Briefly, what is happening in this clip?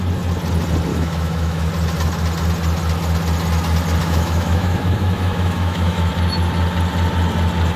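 Kubota rice combine harvester running steadily as it cuts rice: a loud, even, low engine hum.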